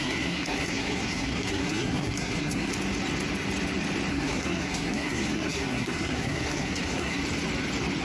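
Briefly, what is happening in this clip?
A heavy engine running steadily, a constant low hum over noise with no change in pace.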